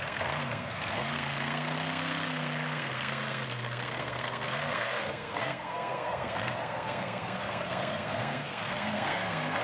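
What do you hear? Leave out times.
Monster truck engines revving hard, rising and falling in pitch in repeated runs as the trucks accelerate and back off on a dirt course.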